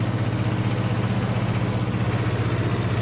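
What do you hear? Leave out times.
Ursus C-330 tractor's two-cylinder diesel engine running at a steady speed, heard from inside the cab.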